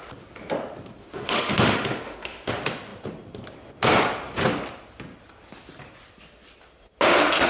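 Plastic body panels of a Ski-Doo Skandic snowmobile being worked loose and pulled off by hand: a series of knocks and clunks about a second apart, then a sudden, louder clatter lasting about a second near the end.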